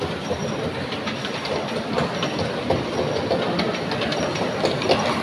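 Model railway trains running on curved track: a steady rolling rumble of the locomotives and wagons with many quick clicks from the wheels, growing busier as the near train passes.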